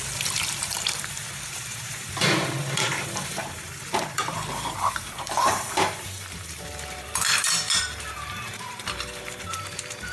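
Hot water poured into a kadhai of sambar, then a steel ladle stirring the simmering, sizzling mix, knocking against the pan several times, with a quick run of sharp clinks about seven and a half seconds in.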